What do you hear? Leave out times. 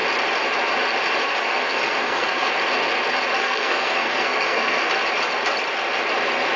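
Vintage Lindgren drill press running, its bit cutting into a wooden beam with a steady, loud grinding of gears and cutting.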